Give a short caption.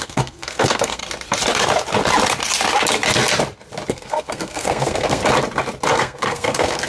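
Cardboard Funko Pop box being opened by hand and its clear plastic insert tray pulled out and handled: dense crinkling and clicking of plastic and card.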